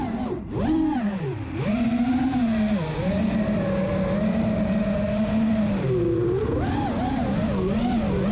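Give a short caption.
Racing quadcopter's brushless motors and propellers whining, heard from a camera on board the drone. The pitch holds steady in cruise.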